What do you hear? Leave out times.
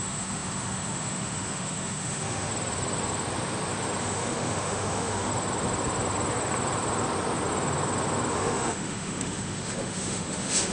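Summer outdoor ambience: insects trilling in a steady, unbroken high-pitched drone over a faint low hum.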